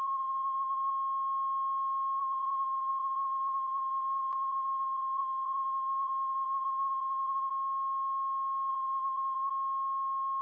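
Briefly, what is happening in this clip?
Broadcast line-up tone: a steady, unbroken 1 kHz sine tone that goes with the colour bars at the head of a videotape, used to set audio levels.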